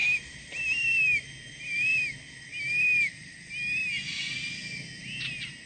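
Crested serpent eagle calling at the nest: a run of thin, arched whistled notes, about one a second, growing fainter toward the end.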